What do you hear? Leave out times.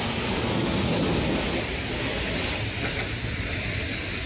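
High-pressure car wash wand spraying water onto a car, a steady hiss of spray.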